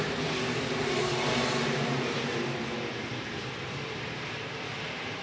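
IMCA stock cars' V8 engines running at race speed as the pack circulates the dirt oval, a steady mixed engine noise that slowly fades as the cars pull away down the back straightaway.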